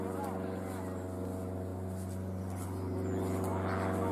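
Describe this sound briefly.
An engine running steadily.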